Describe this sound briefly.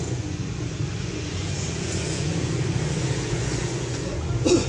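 A steady low mechanical hum, like a running motor.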